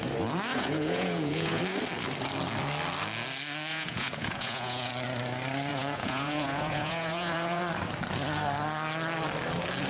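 Škoda Octavia rally car's engine working hard through a tight hairpin. Its note falls as the car brakes into the turn, wavers on the throttle through the corner, then rises again in repeated pulls as it accelerates away.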